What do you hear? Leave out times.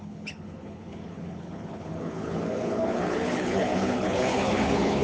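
A motor vehicle's engine going past.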